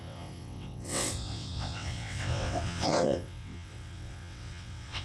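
A person coughs once, about three seconds in. A short burst of hiss comes about a second in.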